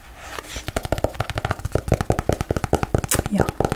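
Fingernails tapping quickly and irregularly on a hardcover notebook, starting about half a second in.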